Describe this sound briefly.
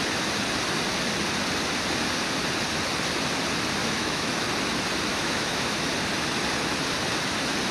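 Water pouring over Brooks Falls, a low, wide river waterfall: a steady, unbroken rush of whitewater.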